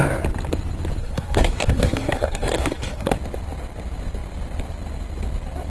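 Handling noise from a handheld camera being swung around: rubbing, clicks and knocks on the microphone over a constant low rumble, with a short vocal sound just after the start.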